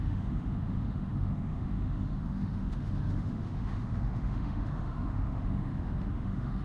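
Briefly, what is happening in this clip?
Steady low rumble of distant city traffic.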